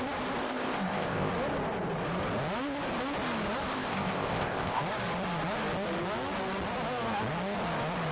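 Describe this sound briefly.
Star Mazda race car's Mazda rotary engine heard from the cockpit.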